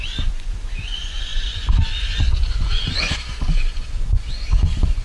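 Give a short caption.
Traxxas Maxx RC monster truck driving, its electric motor whining in short irregular bursts among many thumps and knocks.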